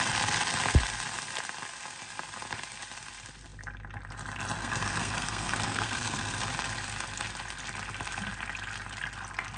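Water poured into a frying pan of hot, light-brown caramelised sugar and oil sizzles loudly the moment it hits, eases off about three seconds in, then keeps up a steady bubbling hiss as it boils. This is the caramel being turned into a syrup.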